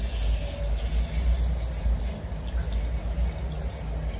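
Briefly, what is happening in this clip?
Water running steadily from a handheld shower head, spraying over a baby monkey's wet fur and splashing onto a tiled floor, over a steady low hum.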